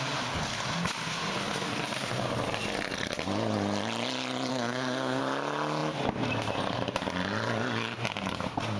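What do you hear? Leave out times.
Turbocharged four-cylinder engines of Mitsubishi Lancer Evolution rally cars at full throttle on a gravel stage, the engine note climbing and dropping through gear changes.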